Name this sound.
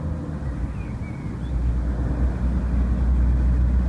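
traffic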